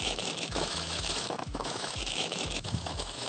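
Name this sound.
packaging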